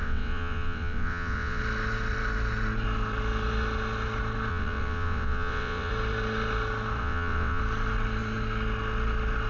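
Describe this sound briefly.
Outboard motor on a small open boat running at a steady cruising speed, with water rushing and splashing along the hull.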